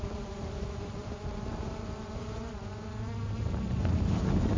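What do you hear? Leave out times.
Quadcopter drone's propellers buzzing steadily.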